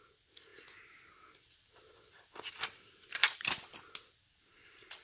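Paper planner pages being turned by hand: a few short rustles and flicks of paper about halfway through, after a near-silent start.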